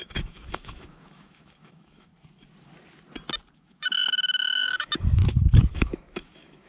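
Digging into stubble and soil with a hand trowel, a few scrapes and clicks, then a metal detector's steady high target beep lasting about a second, a little past the middle. Low rumbling handling noise follows near the end.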